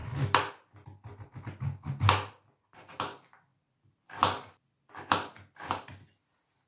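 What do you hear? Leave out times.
Kitchen knife cutting raw peeled potato into cubes on a plastic cutting board.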